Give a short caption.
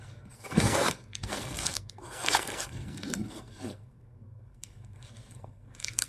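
Hands handling a camouflage nylon soft crossbow case: irregular fabric rustling, scraping and crunching, with a zipper being pulled open.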